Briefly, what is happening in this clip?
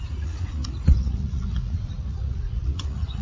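A horse being mounted and ridden at a walk on soft dirt.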